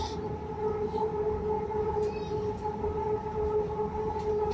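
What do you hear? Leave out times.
Hyderabad Metro train running, heard from inside the carriage: a steady electric whine over the low rumble of the wheels, with scattered faint clicks.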